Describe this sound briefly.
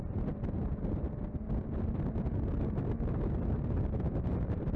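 Mazda MX-5 engine pulling hard on track.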